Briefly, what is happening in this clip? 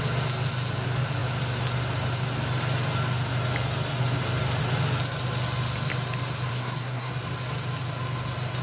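Food sizzling on a teppanyaki iron griddle, a continuous hiss over a steady low hum.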